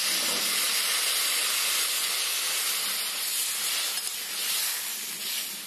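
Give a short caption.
Water poured into a wok of green papaya and potato pieces frying in hot oil, hissing and sizzling steadily as it hits the oil.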